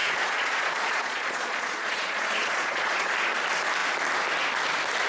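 Audience applauding, steady clapping of many hands.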